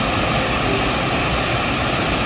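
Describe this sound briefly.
Rainbow Falls.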